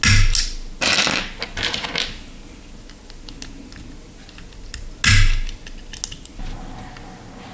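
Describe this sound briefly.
Cherry MX Black Hyperglide switches being popped open with a metal switch opener.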